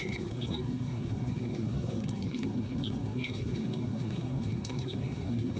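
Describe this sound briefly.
Ducklings giving scattered faint, short peeps over a steady low hum.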